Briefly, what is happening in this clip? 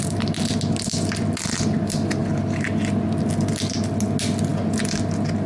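Raw kuruma prawn's shell crackling and crunching in irregular bursts as it is peeled by hand, over a steady background hum.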